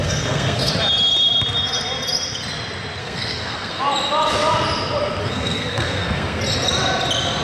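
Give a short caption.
Live basketball game in a reverberant gymnasium: the ball bouncing on the hardwood floor and players calling out to each other, with a couple of brief high squeaks.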